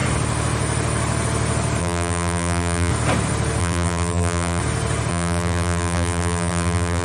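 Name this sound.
hydraulic machine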